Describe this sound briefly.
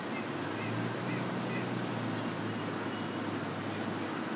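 Steady outdoor background noise.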